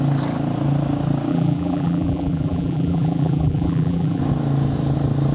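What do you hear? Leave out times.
Yamaha Raptor 700 sport quad's single-cylinder four-stroke engine running hard as it is ridden through wheelies and spins.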